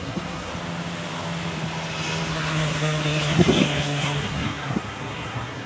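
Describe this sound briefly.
A motor vehicle passing on the road.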